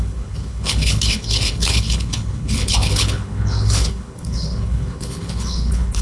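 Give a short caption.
Dry leaf rustling and scraping on the floor, crackling in short irregular bursts as it is waved about and swatted by kittens.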